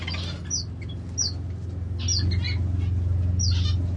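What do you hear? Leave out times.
Lineolated parakeets chirping.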